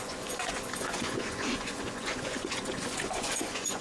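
Pit bull licking and smacking its mouth on a mouthful of peanut butter: a run of irregular short smacks and clicks.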